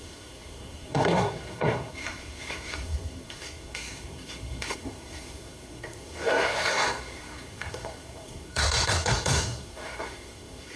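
Cookware handling: a clatter about half a second in as the glass pot lid is set down, then a spoon stirring and scraping through cooked rice in a large pot, with a quick run of about six sharp knocks against the pot near the end.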